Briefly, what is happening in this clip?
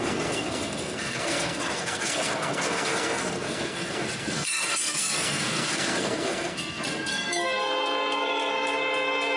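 Diesel switcher locomotive and train cars rolling past with dense rail noise.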